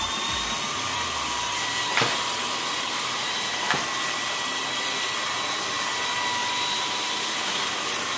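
Samsung Jet cordless stick vacuum running steadily with a high motor whine over a rushing of air. Two sharp clicks, about two and three and a half seconds in, as pieces of jelly are sucked up off the floor.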